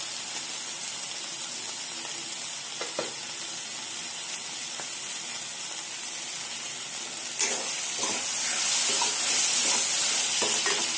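Tomatoes and onion-masala sizzling steadily in a metal kadai. About seven seconds in, a steel ladle starts stirring and scraping the pan with scattered clicks, and the sizzle gets louder.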